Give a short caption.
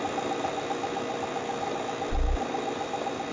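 Shibaden SV-700 half-inch reel-to-reel video tape recorder running: a steady mechanical hum with a fast, even pulsing.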